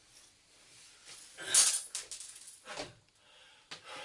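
Scuffling and rustling as a person clambers down from hanging upside down off a wooden door, clothes and body scraping against it. The loudest scrape comes just under two seconds in and another about three seconds in.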